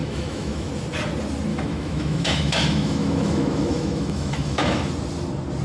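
Magnetic sheet metal brake being handled: sharp clicks and knocks from its clamp bar and controls, two close together a little before two and a half seconds in and a louder one about four and a half seconds in, over a steady low hum.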